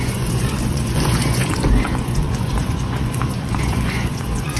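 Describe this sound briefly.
Broth dripping and splashing back into the pot as poached chicken is lifted out on a slotted stainless-steel spatula.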